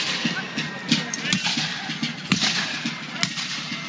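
Scattered black-powder gunfire: four sharp single shots about a second apart, with fainter pops between them.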